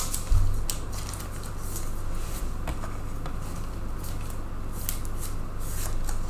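Trading cards and their packaging being handled: a string of short, crisp clicks and scrapes at irregular intervals.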